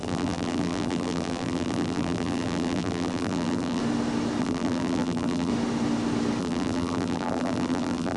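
Steady low mechanical hum at two close pitches over a constant hiss.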